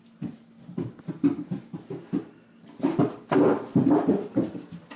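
Great Dane making a string of short, irregular vocal sounds, loudest about three and a half seconds in.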